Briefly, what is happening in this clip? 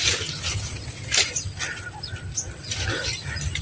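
Footsteps and rustling through grass and undergrowth, in scattered irregular crackles as stems and leaves are pushed aside.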